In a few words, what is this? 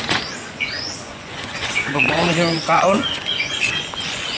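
birds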